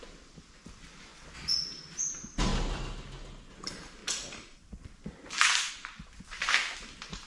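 A string of irregular knocks and scrapes with a heavy thud about two and a half seconds in. Two short high squeaks come just before the thud.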